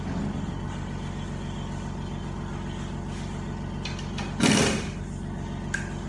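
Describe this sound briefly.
Air impact wrench being run.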